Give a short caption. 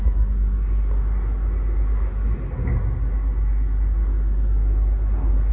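Lift Service passenger elevator car travelling upward between floors, heard from inside the cabin as a steady low rumble.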